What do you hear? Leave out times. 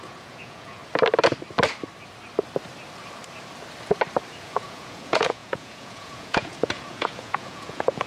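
Thin plastic soda bottle crinkling and popping as it is squeezed and released by hand, pumping air and smoke in through a lit cigarette fixed in its cap.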